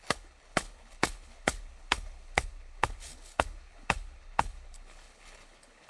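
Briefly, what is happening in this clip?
Poll of a hatchet hammering a wooden tent stake into the forest floor.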